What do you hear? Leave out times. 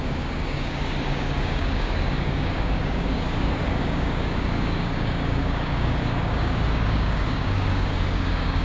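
City street traffic: the steady noise of passing motor vehicles' engines and tyres, with a low engine hum underneath.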